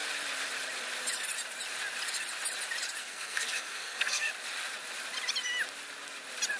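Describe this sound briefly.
Heavy rain drumming on a car's roof and windshield, a dense steady hiss.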